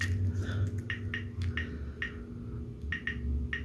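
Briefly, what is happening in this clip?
Geiger counter clicking irregularly, about a dozen sharp clicks, each one a particle of radiation from uranium ore registered in the Geiger tube.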